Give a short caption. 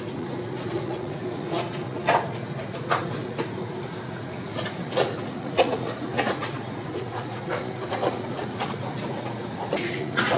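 Scissors cutting through cardboard: a series of short, crisp snips at an irregular pace, over a low steady hum.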